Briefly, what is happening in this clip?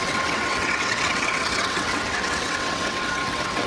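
Freight train rolling past, a continuous rumble and rattle of the wagons on the track.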